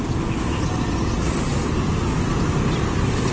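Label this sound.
traffic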